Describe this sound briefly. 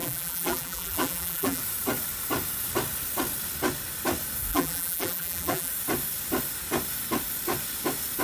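Fowler steam ploughing engine working hard on its winch.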